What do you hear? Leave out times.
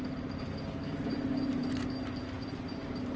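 Train running on the line.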